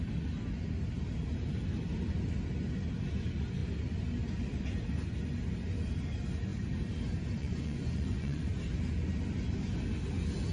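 Covered hopper cars of a freight train rolling past on the rails: a steady, loud, low rumble with no distinct clanks or horn.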